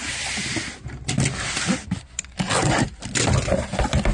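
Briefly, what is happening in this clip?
Cardboard cases of glass jam jars being handled and opened.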